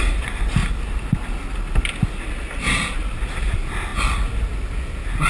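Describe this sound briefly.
Low rumble and rustling from a head-mounted action camera while a climber moves up a wall.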